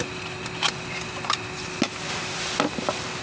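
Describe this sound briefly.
Hands opening a wine bottle with a corkscrew and handling a wine glass on a wooden camp table: scattered sharp clicks, taps and knocks over a faint steady hum.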